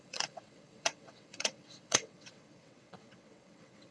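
Small scissors snipping washi tape: four short, faint clicks in the first two seconds or so.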